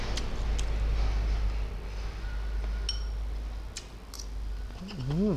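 Close-miked eating: chewing, with a few sharp clicks of a metal fork and spoon against a ceramic plate, the brightest just before the end. A short hummed 'mm' that rises and falls comes about four and a half seconds in, over a steady low hum.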